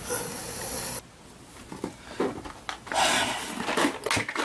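Rustling and clicking of a clear plastic container being handled, with a sharp click about four seconds in.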